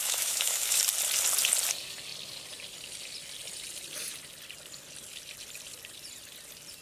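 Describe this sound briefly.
Pomfret frying in hot oil in an iron kadai.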